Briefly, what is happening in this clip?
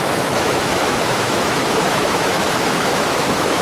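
Water falling rapidly underground: a steady, even rush of falling water.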